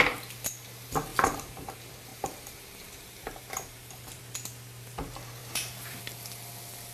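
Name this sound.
frying pan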